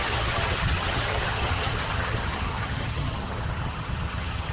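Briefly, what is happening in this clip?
Wind blowing across the microphone.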